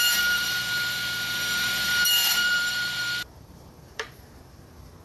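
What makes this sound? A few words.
tone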